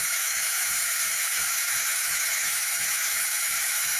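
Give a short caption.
Philips fully automatic coffee machine frothing milk into a glass: a steady hiss of steam and foaming milk that starts abruptly and keeps on, with a fast, even pulse underneath.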